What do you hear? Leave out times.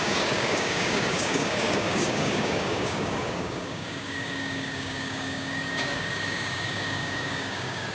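Steam locomotive and tender rolling past close by, wheels rumbling and clattering on the rails.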